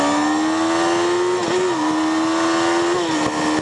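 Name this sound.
motorcycle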